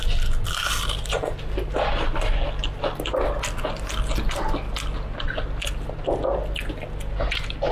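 Close-miked biting and chewing of crispy deep-fried battered rings: many short crisp crunches of the coating, repeated through a couple of bites.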